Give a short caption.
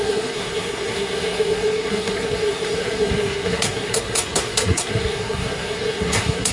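Automatic voltage stabilizer humming steadily at one pitch, with sharp clicks.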